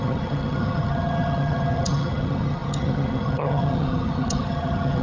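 Computer mouse button clicking, four sparse single clicks over a faint steady hum, with one short dull thump a little past the middle.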